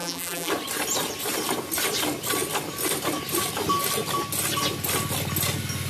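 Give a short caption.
Milk squirting from a cow's teats into a plastic bucket during hand milking, a quick, uneven run of splashing hits.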